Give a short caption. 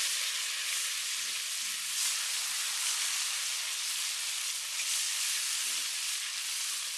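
Fish pieces frying in hot oil in a pan, a steady loud sizzle.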